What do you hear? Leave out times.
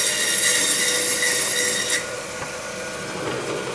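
Meat bandsaw running with a steady hum.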